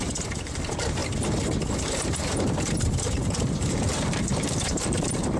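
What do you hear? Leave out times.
Vehicle driving on a rough dirt track: the engine runs steadily under a continuous low rumble, with frequent small knocks and rattles from the bumpy ride.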